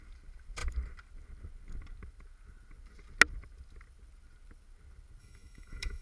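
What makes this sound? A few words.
ice axe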